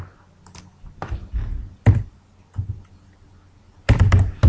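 Computer keyboard keystrokes and mouse clicks while numbers are entered into a form: a few separate taps, then a quick run of keystrokes near the end.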